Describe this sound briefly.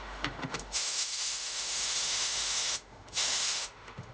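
Compressed-air blow gun blowing off a Bosch starter motor armature.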